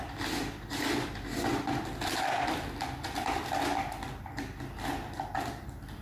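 Plastic felt-tip markers clicking and clattering against each other and the sides of a plastic jar as a hand stirs them, in an irregular run of light clicks with a louder clatter about two and a half seconds in.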